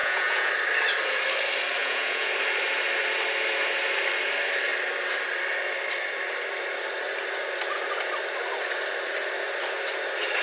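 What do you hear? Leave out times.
Screw flight cold rolling machine running, its electric motor and rollers giving a steady mechanical noise with a thin high whine as steel strip is rolled into a helical auger flight.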